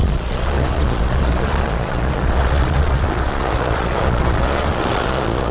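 Strong wind buffeting the microphone over choppy sea waves washing and splashing against the concrete breakwater stones.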